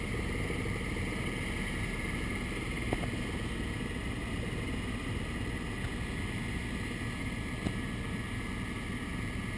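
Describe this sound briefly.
Helicopter engine and rotor noise heard from inside the cabin, running steadily.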